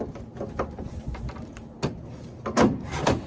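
Hard plastic truck-bed swing case being handled and swung out on its pivot: a series of plastic clunks and knocks, the three loudest in the last second and a half.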